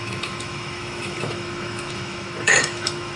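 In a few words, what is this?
soldering iron stand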